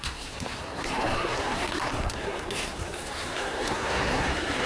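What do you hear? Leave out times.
Surf washing on the shore with wind, broken by many scattered sharp clicks and knocks.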